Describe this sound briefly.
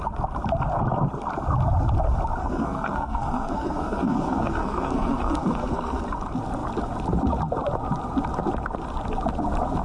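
Muffled underwater noise picked up by a GoPro inside its waterproof housing: a steady rush of moving water, with a few brief low thuds.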